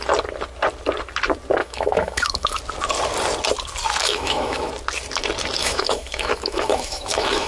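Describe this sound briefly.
Close-miked chewing of rare roast meat with a browned crust: wet, smacking mouth sounds and crisp crunches coming fast and unevenly.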